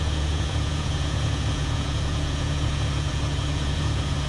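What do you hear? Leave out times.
Cessna 152's four-cylinder Lycoming engine and propeller droning steadily in cruise, heard from inside the cockpit, with wind noise over the cabin.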